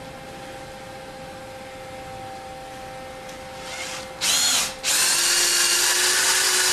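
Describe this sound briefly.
Power drill running with its bit in a wooden block.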